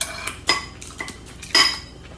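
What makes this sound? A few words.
cutlery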